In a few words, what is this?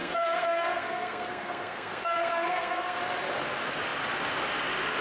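train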